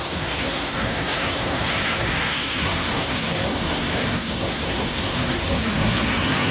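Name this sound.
steam locomotive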